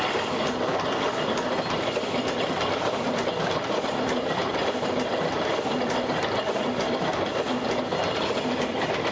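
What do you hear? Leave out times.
Heidelberg printing press running.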